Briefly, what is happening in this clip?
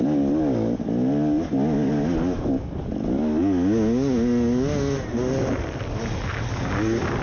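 KTM 300 XC two-stroke dirt bike engine revving, its pitch rising and falling over and over as the throttle is worked on and off through the trail.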